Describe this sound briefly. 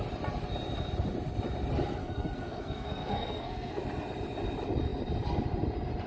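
Saddle-tank steam locomotive working past at close range, wheels rolling and knocking over the rail joints, with a thin steady high tone running through.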